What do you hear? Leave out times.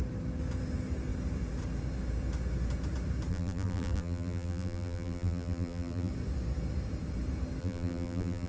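Cabin noise inside an Embraer E195 jet airliner in flight: a steady low rumble of airflow and its two turbofan engines, with a thin steady hum over it.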